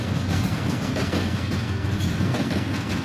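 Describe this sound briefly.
Double-stack intermodal freight train passing at a grade crossing, its wheels clattering over the rail joints with a heavy low rumble.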